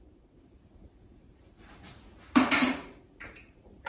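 A sudden clatter of kitchen items about two and a half seconds in, fading within half a second, followed by a smaller knock, as the oil bottle and measuring cup are handled over the mixing bowl and counter.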